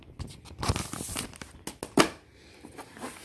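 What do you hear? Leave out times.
A plastic pouch holding paper instruction booklets, crinkling and being torn open.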